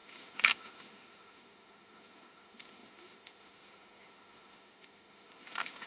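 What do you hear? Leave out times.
Scattered rustles, crinkles and light clicks of hands handling clear plastic tubs, soil-like substrate and moss.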